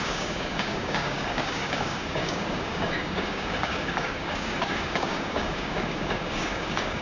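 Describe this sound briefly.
A train moving along the rails.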